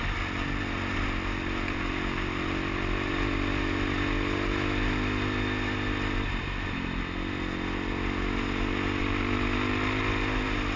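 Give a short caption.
Suzuki DR-Z dual-sport motorcycle's single-cylinder four-stroke engine running under way, its pitch climbing and dropping back several times as the rider works the throttle and gears.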